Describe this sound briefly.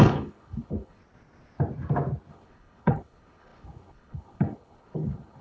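Knife cutting a block of butter into cubes on a cutting board: a series of short knocks as the blade meets the board.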